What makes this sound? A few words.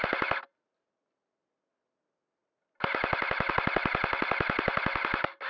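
airsoft gun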